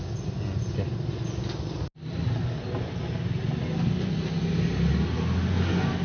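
Steady low hum of a vehicle engine idling nearby. It drops out for an instant about two seconds in.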